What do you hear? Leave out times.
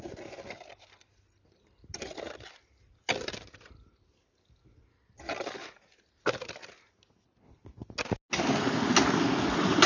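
Hand hoes chopping into and scraping soil in irregular strokes as a furrow is dug.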